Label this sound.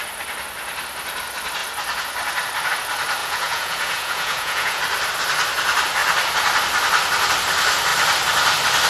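steam train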